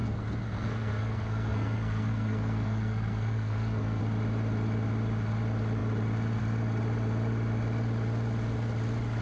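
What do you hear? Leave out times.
John Deere 3140 tractor's six-cylinder turbo diesel running steadily at road speed while pulling a trailer, heard from the bonnet.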